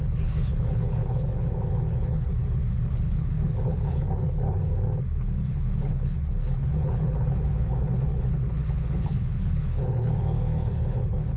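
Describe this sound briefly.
A sportfishing boat's engines running at a steady trolling speed, a loud continuous low rumble mixed with wind and water noise.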